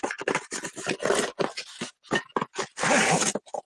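Cardboard box packaging being opened and handled: a run of irregular crunches, scrapes and clicks, with a longer rustle about three seconds in.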